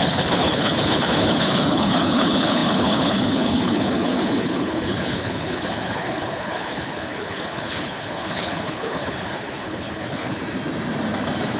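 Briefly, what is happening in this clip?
Freight train cars (covered hoppers and tank cars) rolling past at close range: a steady, loud rumble and rattle of steel wheels on the rails that swells and eases as the cars go by.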